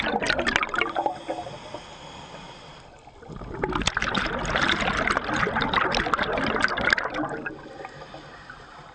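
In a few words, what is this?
scuba bubbles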